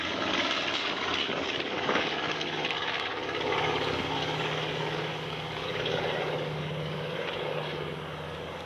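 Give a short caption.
The twin Wright R-2600 radial engines of a B-25 Mitchell bomber running at takeoff power as it climbs out and flies past overhead.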